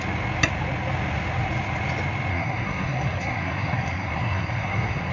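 Steady low machine hum with a faint high steady tone, and one light clink about half a second in.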